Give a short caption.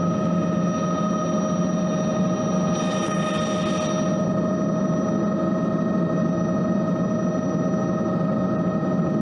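Bell 206 JetRanger helicopter running, heard from inside the cabin: a steady turbine whine of several constant tones over a loud rotor and gearbox rumble.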